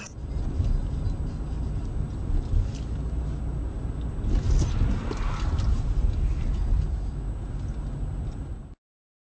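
Road and engine rumble heard inside a moving car through a dash-cam microphone, loud and steady, with a faint high steady tone above it and a brief hiss about four and a half seconds in. It cuts off abruptly about a second before the end.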